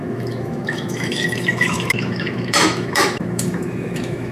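Fruit punch poured from a plastic bottle into a mug over ice, splashing and glugging, with two louder glugs a little after two and a half seconds in. The sound cuts off suddenly near the end.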